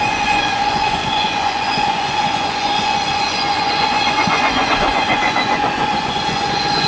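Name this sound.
freight train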